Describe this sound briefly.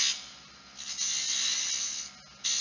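Spindle gouge cutting a small cove into a wooden spindle turning on a lathe.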